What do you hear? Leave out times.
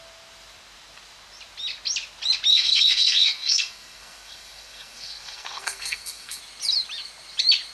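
Small birds chirping and singing in fast high trills.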